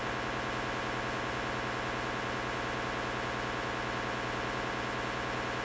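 Steady, unchanging hiss of static noise.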